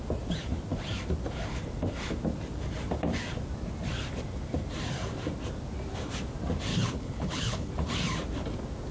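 Thick screen-printing ink being scraped across the mesh of a wooden-framed silkscreen: short swishing strokes, about two a second, with a couple of light knocks against the frame.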